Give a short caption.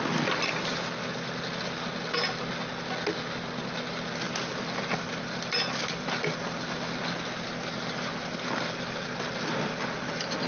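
Tractor engine running steadily as a heavy log is winched on doubled chokers. Scattered sharp clinks and knocks of chain and tools against the log come through it.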